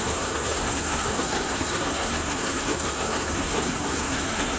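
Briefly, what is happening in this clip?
Heavy diesel engine of harvest machinery running steadily at a constant speed, with a steady high-pitched hiss or whine above it.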